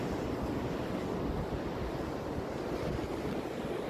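Wind buffeting the phone's microphone: a steady rushing noise with uneven low rumble.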